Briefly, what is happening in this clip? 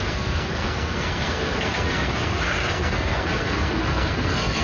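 Freight cars of a mixed freight train rolling past close by: a steady rumble of steel wheels on the rails, with scattered clicks and clanks as the cars go by.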